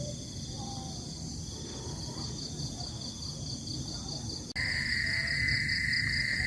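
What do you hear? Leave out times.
Insects chirping in a steady, evenly pulsing chorus.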